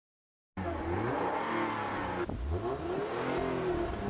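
Car engine revved through a large-bore exhaust, the pitch rising and falling in repeated revs with a brief dip about two and a half seconds in. It starts suddenly a moment in.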